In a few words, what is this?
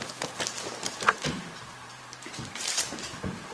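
cat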